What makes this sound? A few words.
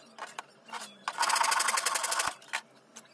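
aerosol spray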